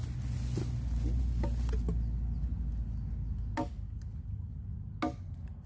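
A heavy parang chopping into a log: two sharp chops about a second and a half apart in the second half, after a few fainter knocks.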